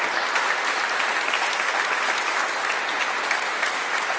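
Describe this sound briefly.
Sustained audience applause: many people clapping in a dense, even patter that does not let up.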